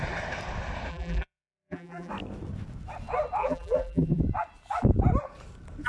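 A freight train of covered hopper wagons rolls past with a steady rumble and clatter of wheels on rail, then cuts off abruptly about one and a half seconds in. After a short silence come a run of short calls and a few loud, low thuds.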